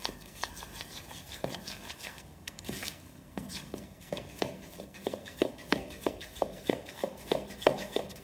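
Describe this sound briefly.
A metal spoon mixing besan (gram flour) and water into batter in a plastic bowl, scraping and clicking against the bowl.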